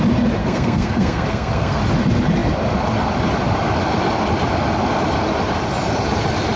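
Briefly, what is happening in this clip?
Bangladesh Railway intercity express passenger coaches passing close by at speed, their wheels running loud and steady on the rails.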